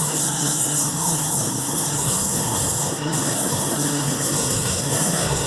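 Laguna Revo 1216 wood lathe running while sandpaper is held against a spinning cherry-wood handle: a steady sanding hiss.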